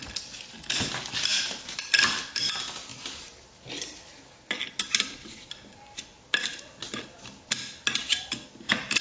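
Steel snap ring being worked into its groove in a 4L80E overdrive clutch drum, with scattered light metallic clicks, clinks and scrapes as the ring and tool move against the drum.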